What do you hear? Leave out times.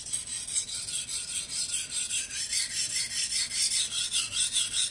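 Aogami Super steel knife blade being stroked back and forth on a wet Imanishi Arashiyama #1000 whetstone, a rapid, steady scraping rasp of steel on stone.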